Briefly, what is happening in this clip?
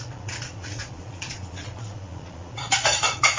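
Scattered kitchen clinks and clicks of utensils and dishes being handled, over a steady low hum.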